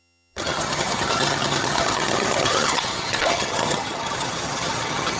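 Skateboard wheels rolling on concrete, starting about half a second in, with two sharp clacks of the board about half a second apart around the middle, the second the loudest, before the rolling carries on.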